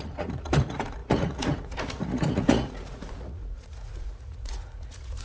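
A quick run of knocks and rustles from a person bustling about and handling things at a wooden chest of drawers, dying down after about three seconds to soft scattered clicks over a low steady hum.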